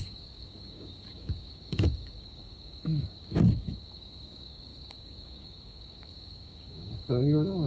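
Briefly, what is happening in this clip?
A steady, high-pitched insect chorus, like crickets, with faint muffled voices now and then.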